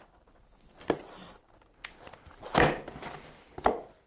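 A cardboard box being opened by hand and with a multitool: a few separate sharp knocks and clicks, the loudest near the middle, with faint scraping and rustling of cardboard between them.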